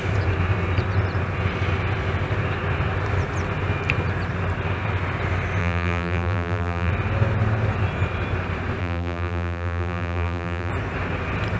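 A faint, steady low machinery hum, otherwise near silence.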